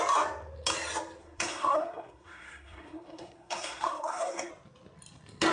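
A metal spatula scraping and clanking against stainless-steel cookware while stirring greens and potatoes in a kadai. Several sharp clanks, one near the end ringing briefly, with scraping between them.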